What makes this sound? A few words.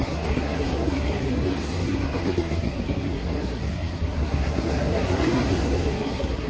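freight train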